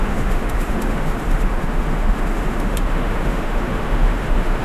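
Wind buffeting the microphone in a steady low rumble, with footsteps crunching on snow and ice and faint sharp clicks coming through.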